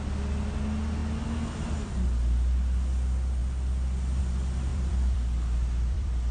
Soundscapes > Urban
The sound of being aboard a bus driving through a city
City, Trolley, Bus, Driving